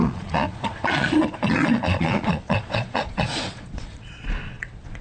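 A cat chewing a fly it has just caught: a run of quick, irregular clicking smacks, after a brief noisy burst at the very start.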